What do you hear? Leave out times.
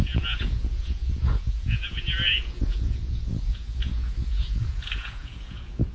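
Several short, wavering high-pitched vocal sounds, quiet voices or laughter, over a steady low rumble.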